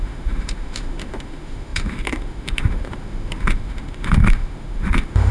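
Light clicks and taps of fishing gear being handled on a plastic kayak, with one louder knock about four seconds in.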